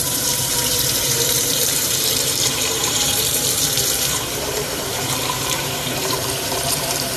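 Kitchen faucet running a steady stream of water into a pot, filling it. About halfway through, the sound becomes a little softer and duller.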